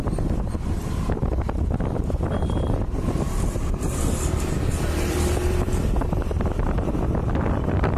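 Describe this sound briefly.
Wind buffeting the microphone on a moving motorbike, over the steady running of the bike and road traffic.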